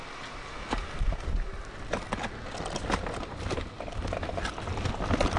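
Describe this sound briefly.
Wheels of a hard-shell suitcase rolling over rough concrete pavement, rattling with many irregular clicks, over a low rumble of wind on the microphone.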